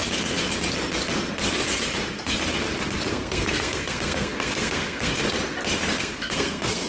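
Boxing gloves striking a heavy punchbag in a rapid, continuous flurry of punches.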